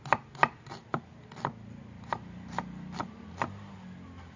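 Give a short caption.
Kitchen knife chopping a red onion on a wooden cutting board.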